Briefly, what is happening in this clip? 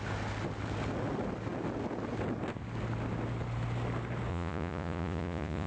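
Car engine running steadily and tyres rumbling on a dirt road, heard from inside the moving car, with wind buffeting the microphone.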